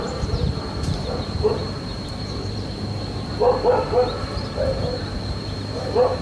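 A mother hen giving short, low alarm clucks, scattered and then several in quick succession near the middle, with a king cobra reared close to her chicks. A faint steady high whine sits underneath.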